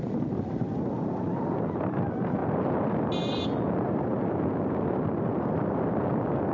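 Steady rush of wind on the microphone mixed with engine and tyre noise from a moving vehicle. About three seconds in, a brief high-pitched beep sounds for under half a second.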